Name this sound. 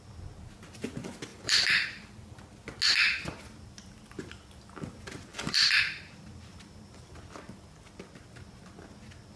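clicker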